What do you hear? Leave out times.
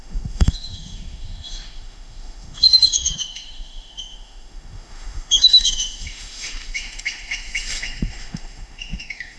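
Bald eagles calling: a few high, thin whistled calls.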